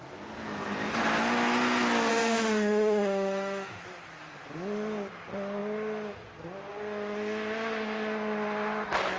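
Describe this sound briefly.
Rally car engines at full throttle on a gravel stage, revving hard, the pitch dropping and climbing again over and over as the cars shift and lift.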